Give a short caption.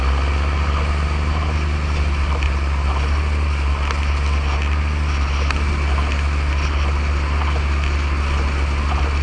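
Deutz-Fahr Agrotron MK3 150 tractor's six-cylinder 7.1-litre Deutz diesel running steadily while pushing snow with a front plow blade, with a steady hiss over the engine.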